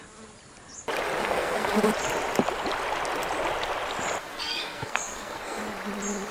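River water running steadily, starting abruptly about half a second in. Small birds chirp in short high calls over it, with one brief low buzz near the end.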